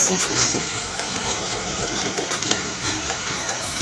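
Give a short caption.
Indistinct voices in the background with no clear words, over a steady low level of room noise.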